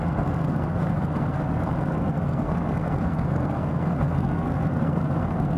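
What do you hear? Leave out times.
Steady low cabin drone of a Boeing 737-700 in flight, the rush of airflow and the hum of its CFM56-7B engines as heard from a window seat.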